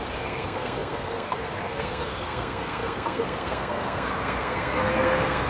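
Steady outdoor background hiss with faint bird calls, including one short, high chirp about five seconds in.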